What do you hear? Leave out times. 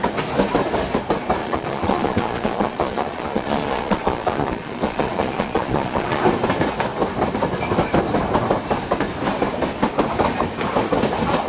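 Hazrat Nizamuddin–Ernakulam Duronto Express coaches passing close by, their wheels clattering rapidly over the rail joints.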